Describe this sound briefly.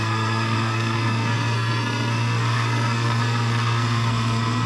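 Vehicle engine running steadily while driving along a road.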